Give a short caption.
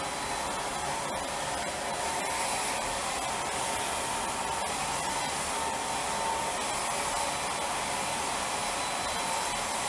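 Spray tan machine running continuously: the steady blower of the unit with the hiss of air through the hose-fed spray gun, and a thin steady whine over it.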